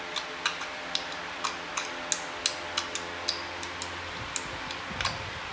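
Small plastic LEGO pieces clicking together: an irregular run of light, sharp clicks over a low steady hum.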